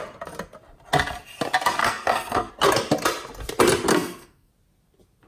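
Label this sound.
plastic packaging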